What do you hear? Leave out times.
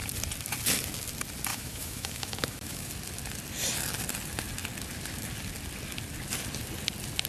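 Open wood fire crackling and popping under a whole fish grilling on a bamboo rack, with many sharp irregular snaps.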